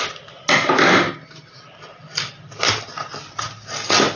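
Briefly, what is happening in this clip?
Scissors snipping through a paper package, and the paper rustling as hands handle it: a series of short, irregular snips and rustles.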